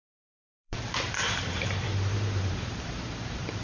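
About the first second is dead silence, then faint room noise with a few light clicks and a low steady hum that stops before the end.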